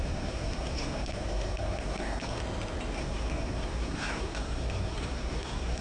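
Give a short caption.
Ducorps's cockatoo chewing and working a plastic ring toy with a ball inside: irregular light clicks and ticks of beak on plastic.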